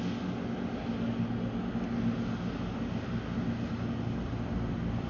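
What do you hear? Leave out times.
Engine of a military rigid inflatable assault boat running at speed, a steady drone with the hiss of water rushing past the hull.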